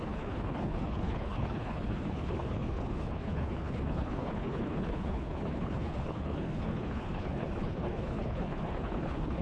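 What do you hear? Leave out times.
A Mercury 25 hp tiller outboard running steadily at planing speed on a 14 ft aluminium jon boat, mixed with wind on the microphone and water rushing past the hull.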